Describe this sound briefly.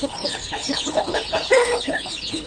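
Backyard chickens clucking, with many short, high, falling chirps throughout.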